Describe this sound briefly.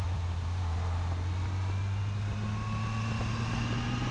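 Yamaha FJR1300's inline-four engine running steadily while the bike rides along, with wind and road noise.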